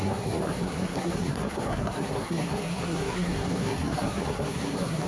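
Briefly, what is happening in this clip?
Wind buffeting the microphone over the steady rush of sea water foaming along a cargo ship's hull, with a steady low hum underneath.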